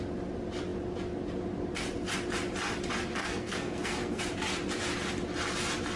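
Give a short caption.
Hands pressing and patting a cod fillet into panko breadcrumbs in a disposable foil pie pan.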